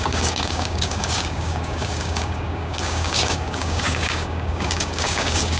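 Sheets of hand-dyed paper being lifted and turned, rustling with scattered crisp crackles and a couple of sharper clicks a little past the middle, over a low steady hum.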